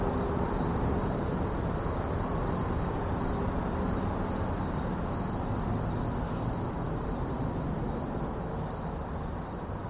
Late Night Crickets, Santa Fe
NM, USA